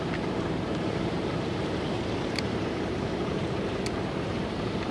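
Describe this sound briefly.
A steady wash of wind and sea with a faint, even low drone from the passing training ship Yuge Maru's engines.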